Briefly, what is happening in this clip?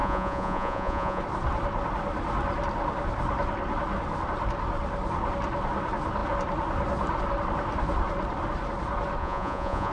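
Steady rolling-vehicle noise with a constant two-tone hum, unchanging throughout.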